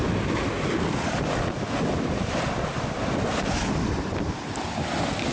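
Wind buffeting the microphone on a sailboat under way, over the rush of sea water along the hull.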